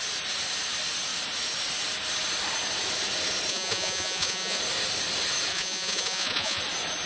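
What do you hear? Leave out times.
Plasma torch of a CNC pipe-cutting machine running, a steady loud hiss.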